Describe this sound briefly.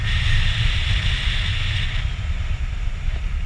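Airflow buffeting an action camera's microphone in paraglider flight: a steady, gusty low rumble.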